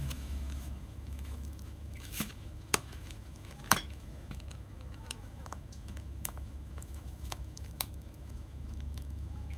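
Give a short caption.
Plastic snap clips of a washing machine control-board housing clicking and snapping as a small screwdriver pries the case open along its seam.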